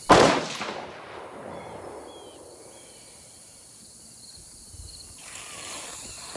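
A single rifle shot from an AR-15 with an 18-inch .223 Wylde match barrel: a sharp crack less than half a second in, its echo dying away over about a second. Insects buzz steadily in the background.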